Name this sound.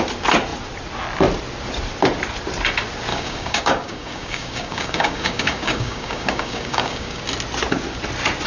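kayak parts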